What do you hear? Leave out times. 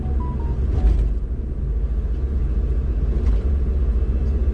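Road vehicle driving at steady speed: a continuous low rumble of engine and road noise.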